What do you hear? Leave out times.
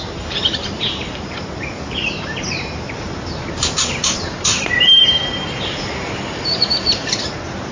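White-rumped shama (murai batu) singing.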